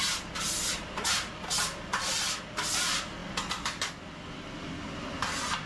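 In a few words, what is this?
scrubbing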